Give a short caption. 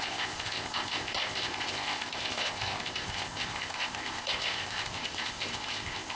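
Lathe cross slide being cranked back and forth by hand: faint, continuous clicking and rattling from the cross-feed screw and handwheel, over a low hum.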